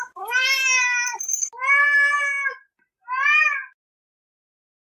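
A domestic cat meowing four times in quick succession: long, drawn-out meows that rise and fall in pitch, the last one shorter.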